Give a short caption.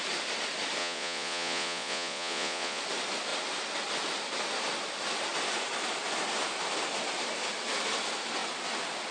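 Waterfall rushing steadily as water cascades over rock into a pool.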